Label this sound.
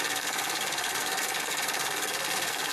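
machine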